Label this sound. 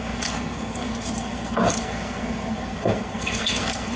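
kitchenware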